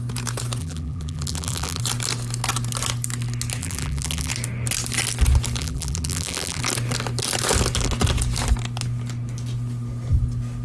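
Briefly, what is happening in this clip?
Foil wrapper of a Score football trading-card pack being torn open and crinkled.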